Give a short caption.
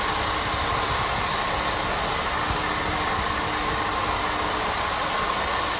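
Scania R450 tractor unit's 13-litre Euro 6 straight-six diesel idling steadily.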